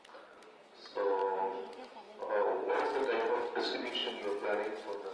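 Indistinct talking that the transcript does not catch, in a short stretch about a second in and then a longer, louder stretch of about three seconds.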